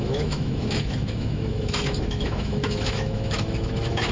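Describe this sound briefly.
In-cabin sound of a Subaru STI rally car's turbocharged flat-four engine on a gravel road.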